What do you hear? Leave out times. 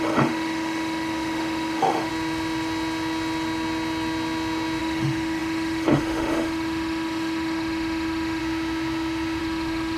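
Home-built 3D printer standing still under power, its fans and motors giving a steady hum and whine, with a few sharp clicks scattered through.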